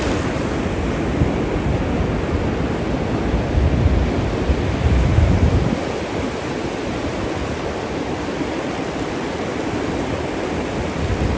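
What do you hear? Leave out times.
Ocean surf breaking and washing in close to the shore, a continuous rush of water that swells louder several times as waves come in.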